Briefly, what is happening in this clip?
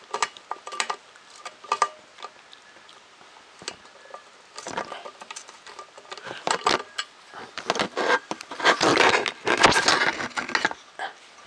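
Small metal screws and nuts clinking and rattling against the printer's frame plate as they are handled, in scattered sharp clicks that ring briefly.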